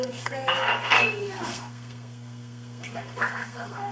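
A few light clicks, then a louder clatter of clinks about a second in that includes a short ringing clink. A steady low hum runs underneath, and brief voices come in near the end.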